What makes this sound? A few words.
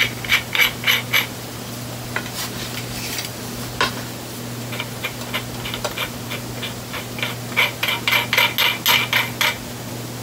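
folding shovel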